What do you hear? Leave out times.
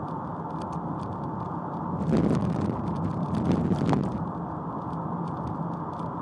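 Ford Mondeo Mk3 heard from inside the cabin: a steady hum of engine and road noise with a low steady engine tone.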